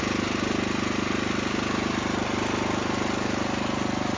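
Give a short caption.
Small engine of a walk-behind snowblower running steadily.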